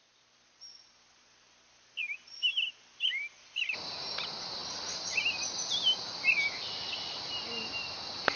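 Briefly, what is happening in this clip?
Several songbirds chirping and singing in short, repeated phrases over outdoor background noise, with a steady high-pitched hum under them for most of the stretch.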